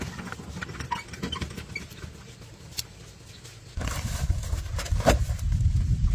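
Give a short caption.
Metal wheelbarrow rattling and clanking as it is handled and rolled over rough ground.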